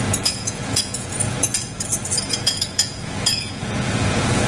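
Sharp, irregular clinks of a metal utensil and the ceramic bowl as beaten egg-and-cheese carbonara sauce is scraped out over spaghetti in a frying pan, about eight in the first three and a half seconds.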